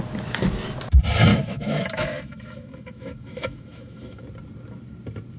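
A wooden treasure chest handled and its lid raised: wood rubbing and scraping, with one loud thump about a second in. After that it turns much quieter, with only a few faint ticks.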